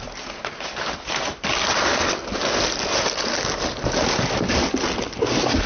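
Crumpled brown kraft packing paper rustling and crinkling as it is pulled out of a cardboard shipping box, with cardboard scraping and a few knocks near the end as a long inner box is lifted out.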